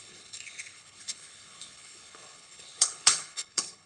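An egg knocked three times, sharply and in quick succession, against the rim of a clear mixing bowl to crack its shell. The knocks come about three seconds in, the second the loudest.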